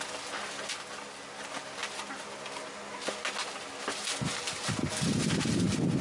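Clear plastic wrapping crinkling with scattered sharp crackles as a long package is unwrapped by hand. About four and a half seconds in, a louder low fluttering sound starts and continues.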